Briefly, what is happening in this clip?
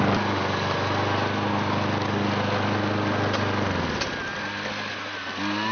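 Gas push lawn mower running steadily.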